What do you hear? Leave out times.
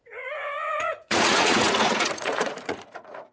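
Two drawn-out, high-pitched vocal sounds.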